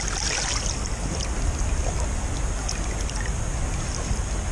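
Steady rush of flowing creek water, with a low rumble underneath and a few faint ticks.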